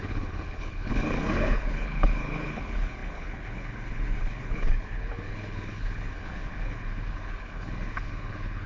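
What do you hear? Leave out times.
Honda Africa Twin's parallel-twin engine running on a dirt trail.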